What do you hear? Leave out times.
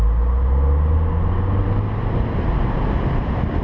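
Steady wind and road rush from a car driving at speed, easing as the car slows.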